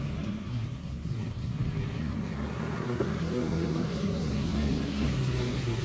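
A motor scooter passing along a wet street, its engine hum and tyre hiss growing louder and peaking around three and a half to five and a half seconds in, over steady rain.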